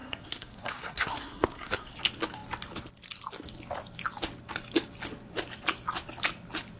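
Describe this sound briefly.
Close-miked eating of jjajang ramyun (Chapagetti) noodles: several loud slurps of the saucy noodles, with wet chewing and small mouth clicks between them.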